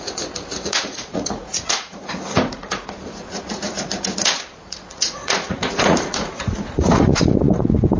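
Sharp metal clicks and knocks as a screwdriver works at the pressed-steel housing of an electric fan motor being taken apart. About seven seconds in, a louder, denser clattering noise starts.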